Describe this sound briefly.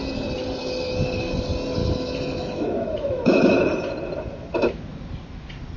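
RC M1A2 Abrams tank running with its onboard sound unit playing a rumbling engine effect through a small speaker.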